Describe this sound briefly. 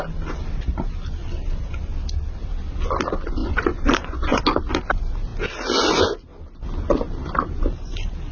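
Close-miked mouth sounds of a person eating strawberry cake: irregular bites and wet, crunchy chewing in clusters, with short pauses, over a faint steady low hum.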